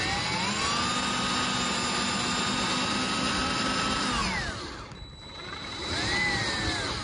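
Power drill driving a screw through a metal solar-panel mounting bracket into the roof. The motor spins up, runs steadily for about three seconds and winds down. Near the end comes a second short burst that rises and falls in pitch.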